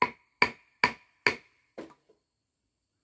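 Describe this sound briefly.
A hand tool striking wood.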